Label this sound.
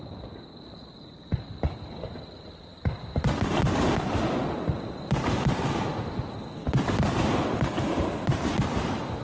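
fireworks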